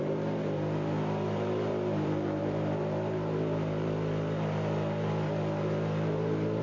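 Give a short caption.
Mud truck engine held at high revs, a steady note with a couple of brief dips, as the truck churns through deep mud.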